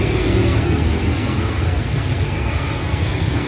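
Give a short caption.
Low rumble of a departing diesel express train, fading slightly as it pulls away down the line.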